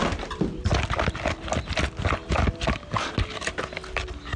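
Irregular clattering knocks and clicks, several a second, from fish being handled in a plastic bowl.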